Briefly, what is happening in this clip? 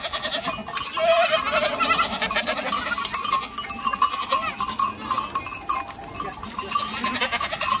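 A herd of goats, nannies and their kids, bleating and calling to each other as the kids rejoin their mothers, with the animals' bells clanking without a break.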